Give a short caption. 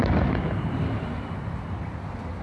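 Steady city traffic noise.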